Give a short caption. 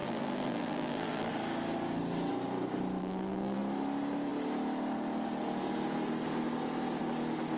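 Tow boat's engine accelerating hard to pull a barefoot water skier up out of the water.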